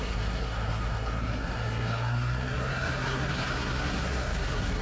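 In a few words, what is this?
boat engine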